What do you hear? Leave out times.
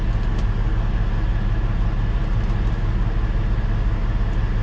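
Kenworth T800's Caterpillar C15 diesel idling steadily, heard from inside the cab, with a few light crackles of plastic packaging being handled.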